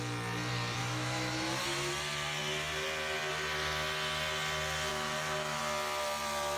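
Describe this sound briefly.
A pulling truck's engine runs at full throttle as it drags a weight-transfer sled down the track.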